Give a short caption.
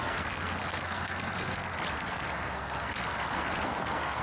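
Riding a bicycle beside a highway: a steady rush of wind and tyre noise with frequent sharp rattles and knocks as the bike goes over rough ground, and car traffic passing on the road alongside.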